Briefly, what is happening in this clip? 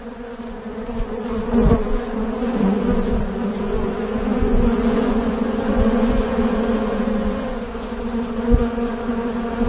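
Bees buzzing.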